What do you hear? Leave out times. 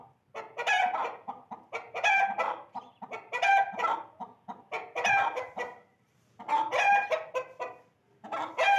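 Chickens clucking over and over in quick, even runs, broken by a few short pauses.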